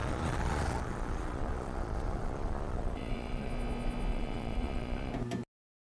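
Steady low rumbling noise, like wind or a distant engine. About two and a half seconds in, a faint chord of steady high tones joins it, and everything cuts off abruptly just before the end.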